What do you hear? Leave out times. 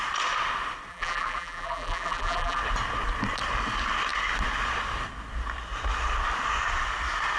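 Ice hockey skate blades scraping and gliding on the ice, heard as a steady hiss with low wind rumble on the moving camera's microphone, broken by a few sharp clicks and knocks of sticks and puck.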